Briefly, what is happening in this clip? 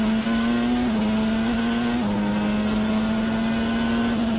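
Williams FW16 Formula 1 car's Renault V10 engine at racing speed, heard from the onboard camera.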